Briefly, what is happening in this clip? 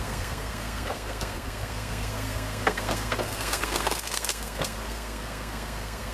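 Stream water rushing and splashing through gaps in a beaver dam, over the low steady hum of an idling excavator engine.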